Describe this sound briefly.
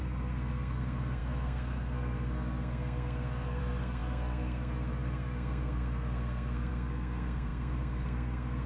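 Zetor tractor's diesel engine running steadily as the tractor drives across a field, heard from inside the cab.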